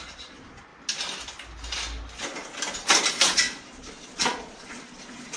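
Bicycle chain being worked back onto its sprocket by hand: scattered metallic clicks and rattles, busiest about three seconds in.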